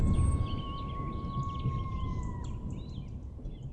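Nature ambience with scattered bird chirps and a long, steady whistle-like tone that dips slightly and stops about two and a half seconds in, over a low rumble dying away in the first second.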